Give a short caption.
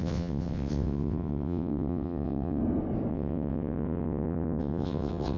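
Low steady rumble inside a lift car.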